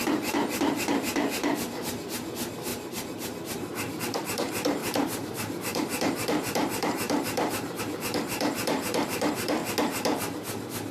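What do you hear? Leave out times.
Power hammer pounding a hot 4140 steel bar, drawing out a taper.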